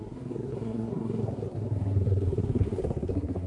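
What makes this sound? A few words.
motorcycle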